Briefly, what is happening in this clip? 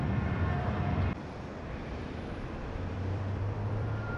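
Airport apron noise.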